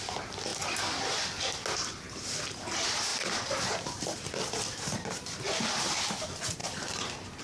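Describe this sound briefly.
Plastic packaging and clothes rustling and crinkling as a clothing order is unwrapped by hand, coming and going with a few sharp crackles.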